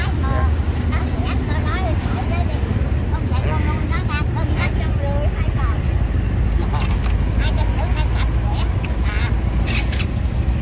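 Steady low rumble of road traffic passing close by, with faint, indistinct talk from people nearby.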